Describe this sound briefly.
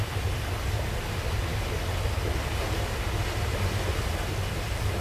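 Steady low rumble and hiss of a ship under way at slow speed: engine drone with water and wind noise, unchanging throughout.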